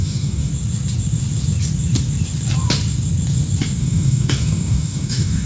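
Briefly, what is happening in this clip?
Steady high insect chirring, as of crickets.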